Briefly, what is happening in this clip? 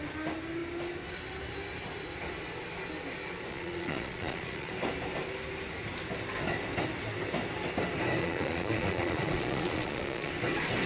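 Kotoden 1080 series (ex-Keikyu 1000 series) electric train running.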